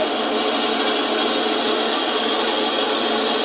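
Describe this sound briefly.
Milling machine spindle running steadily as a boring bar feeds through a swing arm's needle-bearing bore, taking a light cut of about three thousandths to open up the out-of-round bore.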